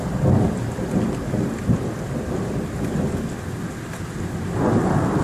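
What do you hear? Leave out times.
Thunder rumbling over steady rain.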